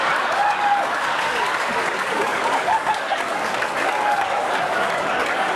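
Large audience applauding after a punchline, a dense steady clapping with voices from the crowd mixed in.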